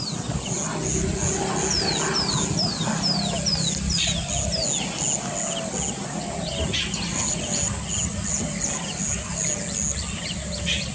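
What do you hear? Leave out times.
Mixed birdsong.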